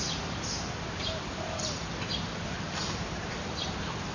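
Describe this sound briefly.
Birds chirping.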